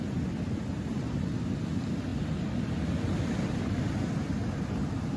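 Sea surf breaking and washing over a pebble beach: a continuous rushing roar, with a low rumble of wind buffeting the microphone.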